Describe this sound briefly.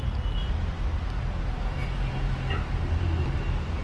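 Steady low rumble of passing road traffic.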